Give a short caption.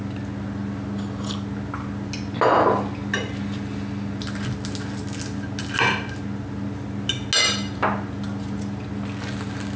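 Knife and fork clinking and scraping against a ceramic dinner plate while cutting food, in irregular sharp clinks.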